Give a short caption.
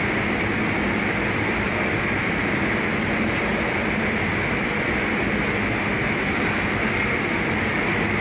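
Steady drone and rushing noise of a ferry's machinery and ventilation on the vehicle deck.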